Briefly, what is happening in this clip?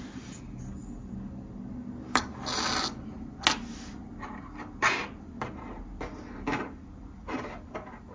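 LEGO bricks and a minifigure being handled on a tabletop.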